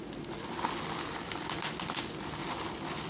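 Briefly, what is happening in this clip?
Plastic bubble wrap crinkling as a hand squeezes and crumples it.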